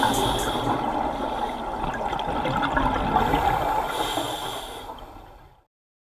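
A scuba diver's regulator breathing underwater: rushing, bubbling exhalations and hiss, heard through a GoPro's underwater housing. It fades out to silence near the end.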